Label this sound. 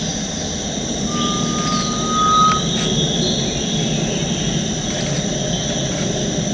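pitta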